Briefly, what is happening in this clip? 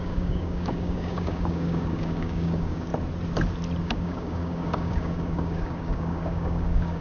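Steady low hum of the kayak's motor drive, with scattered light clicks.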